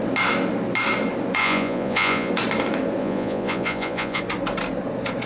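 Hand hammer striking red-hot steel on an anvil: about five blows a little over half a second apart, each with a short ring, then a run of quicker, lighter taps. The handle of a knife forged from an old rasp is being shaped.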